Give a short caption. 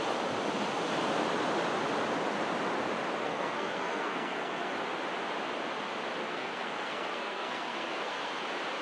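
Small ocean waves breaking and washing onto the shore.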